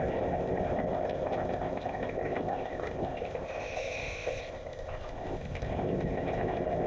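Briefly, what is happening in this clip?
Underwater sound picked up by a GoPro in its waterproof housing on a scuba dive: a muffled, steady rush of water with bubbling, swelling louder at times.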